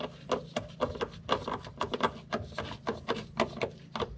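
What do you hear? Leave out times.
Hands handling the plastic fog light housing and its wiring connector: scattered sharp plastic clicks and rattles.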